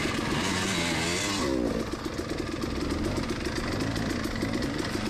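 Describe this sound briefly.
Dirt bike engine running on a rough woods trail, its revs rising and falling as the throttle is worked.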